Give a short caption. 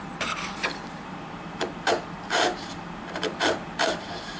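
Bench chisel paring hardwood by hand: a run of short, irregular scraping cuts as the edge shaves slivers off the dovetail's faces.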